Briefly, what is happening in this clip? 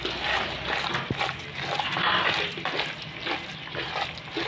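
A hand squeezing and mixing wet, crumbly chicken feed mash in a stainless steel bowl: irregular wet squelches and crackles.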